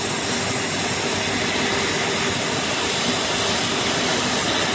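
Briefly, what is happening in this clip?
Fiber laser cutting machine cutting sheet metal: a loud steady hiss of assist gas from the cutting head, under a steady machine hum.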